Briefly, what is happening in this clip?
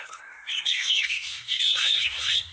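A mixed flock of house crows and mynas squawking and chattering in bursts as they squabble over food, with short pauses between bursts.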